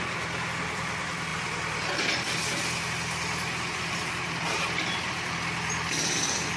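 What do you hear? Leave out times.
JCB backhoe loader's diesel engine running steadily while its arm breaks up a concrete building.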